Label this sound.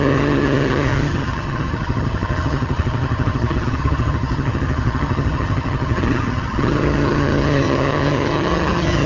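motorcycle engine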